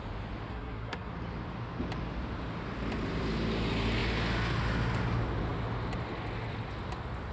Stoppenberg, Essen, Deutschland - essen, am schultenhof, traffic light sound signals
An einer Ampelanlage an einer Kreuzung. Das Klicken der Signalgeber für blinde Menschen und das sonore Brummen einer Vibrationsschaltung bei Grün im allgemeinen Verkehrstreiben.
At a traffic light at a crossing. The click sounds of the audible system for blind people and the sonorous hum of a vibration as th traffic light turns green sounding inside the overall traffic noise.
Projekt - Stadtklang//: Hörorte - topographic field recordings and social ambiences
29 April 2014, 11:30